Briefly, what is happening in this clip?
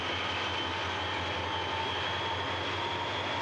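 Several Southern Pacific diesel locomotives and their freight train passing close by: engines running with a low steady rumble and wheels rolling on the rail.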